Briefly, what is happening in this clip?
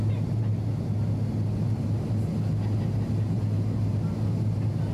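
Cabin noise of an Avro RJ100's Lycoming LF507 turbofan engines heard from a seat by the wing in descent.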